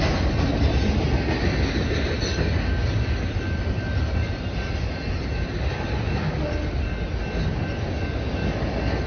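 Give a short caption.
Double-stack intermodal freight train's loaded well cars rolling past close by: a steady heavy rumble and clatter of steel wheels on rail.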